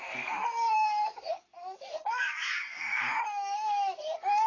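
Toddler crying: two long wails, the second starting about one and a half seconds in after a short break for breath.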